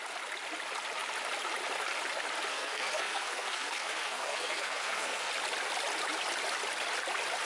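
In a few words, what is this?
river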